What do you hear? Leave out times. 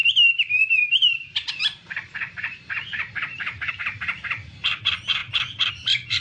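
Hwamei laughingthrushes singing almost without pause: loud, varied phrases of fast trills and slurred whistles.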